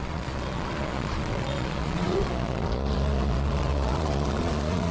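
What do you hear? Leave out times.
Road traffic on a busy city street: cars, vans and jeepneys running past in a continuous stream.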